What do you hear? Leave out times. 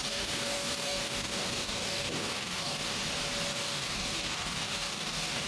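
Workshop noise of CNC wheel lathes running.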